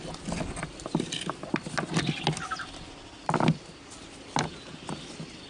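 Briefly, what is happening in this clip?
Irregular knocks and taps, some in quick clusters, over an insect's steady high chirring.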